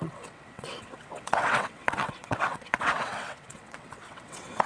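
Someone eating curry and rice: chewing and breathing mouth noises, with a few sharp clicks of a metal spoon against the plastic container.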